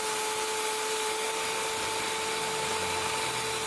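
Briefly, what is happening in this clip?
Electric drill running at steady speed with a constant whine, its bit boring out and enlarging the bolt hole in a motorcycle exhaust's metal mounting bracket.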